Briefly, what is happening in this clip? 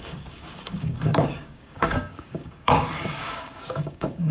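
Clear plastic cling film being pulled, torn and crinkled by hand: a few sharp rustles.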